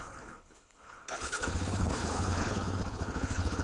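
Yamaha Raptor 700R quad's single-cylinder engine being started: a brief burst about a second in as the starter turns it over, then it catches and idles with a rapid, even beat.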